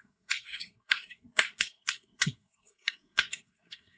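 Chalk tapping and scratching on a blackboard as symbols and letters are written: an irregular run of short sharp clicks, about three a second, with one heavier knock about halfway through.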